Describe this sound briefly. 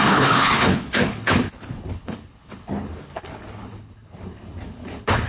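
Work noises from fitting a curtain airbag along a truck's bare roof rail.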